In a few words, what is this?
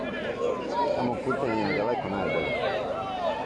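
crowd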